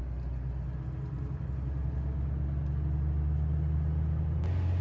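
Volvo truck's diesel engine running steadily under way, heard inside the cab, with a low drone that grows gradually louder. About four and a half seconds in, the sound changes abruptly to a deeper, steadier drone with more road hiss.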